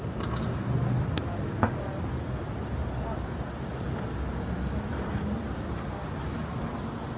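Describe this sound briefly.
City street ambience: road traffic running steadily along the adjacent road, a low engine rumble that swells and fades as vehicles pass.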